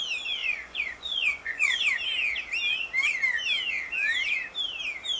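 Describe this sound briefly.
Picharro singing.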